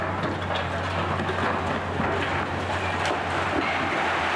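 Diesel engine of a Hitachi ZX 870-3 high reach demolition excavator running steadily with a low drone. Over it come a continuous crunching, clattering noise and scattered sharp cracks of concrete and debris breaking and falling.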